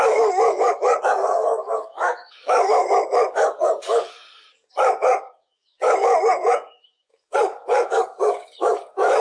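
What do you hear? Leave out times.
A dog barking over and over.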